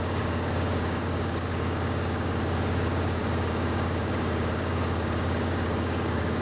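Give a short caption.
A motorcycle's electric fuel pump hums faintly as it primes the fuel system.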